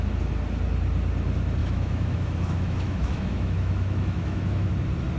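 Steady low engine and road rumble heard from inside a moving bus. It stops suddenly near the end.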